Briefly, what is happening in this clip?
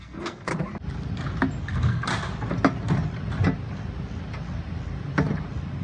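Hand truck carrying a wooden cabinet rolling over an asphalt path: a steady low rumble from the wheels, with scattered knocks and rattles from the load.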